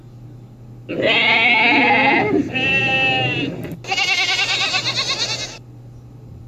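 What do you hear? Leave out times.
Domestic goats bleating.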